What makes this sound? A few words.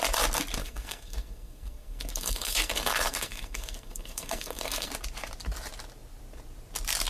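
card pack wrapper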